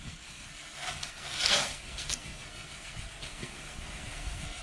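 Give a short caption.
EPS guillotine blade cutting through expanded polystyrene insulation board.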